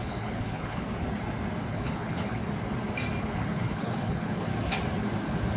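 New York City subway train running through the station: a steady heavy rumble with a few sharp clicks from the wheels, the clearest about four and a half seconds in.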